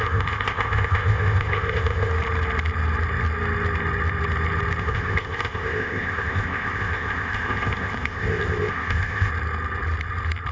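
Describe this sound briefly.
A vehicle engine running on the move under constant wind noise on the microphone.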